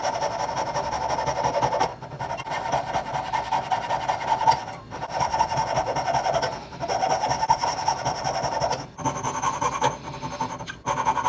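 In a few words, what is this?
hand tool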